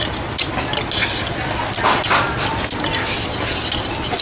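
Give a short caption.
A metal spoon and chopsticks clicking against a ceramic bowl as noodles in soup are stirred and lifted, with the mouth sounds of someone eating.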